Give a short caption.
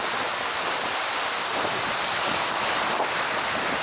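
Rushing white water of a river rapid, heard close up from a kayak running it: a steady, loud rushing hiss.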